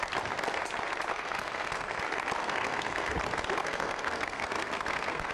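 Crowd applauding, dense and steady, cheering a successful booster separation of an Ariane 5 rocket in flight.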